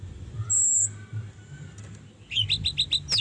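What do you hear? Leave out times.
Orange-headed thrush singing: three bouts of rapid, varied whistled phrases.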